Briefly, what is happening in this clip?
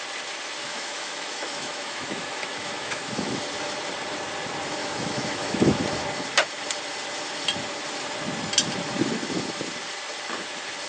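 Steady mechanical hum, with frequent sharp clicks, clanks and knocks of hand work on the car.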